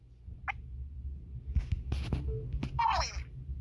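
A few light knocks and soft handling noise from plush toys being moved about, with one short vocal sound about three seconds in.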